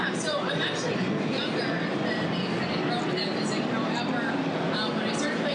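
A woman talking into a handheld microphone over the steady, dense chatter and din of a crowded convention hall.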